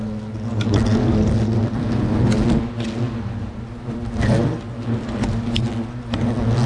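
Asian hornets (Vespa velutina) buzzing right at the camera microphone, a low wingbeat hum that swells and fades as they pass, with scattered sharp taps of hornets landing on and striking the camera. The workers are defending their disturbed nest.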